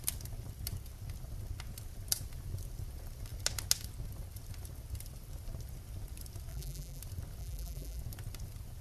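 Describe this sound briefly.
Wood logs burning in a fireplace, crackling with scattered sharp pops and snaps.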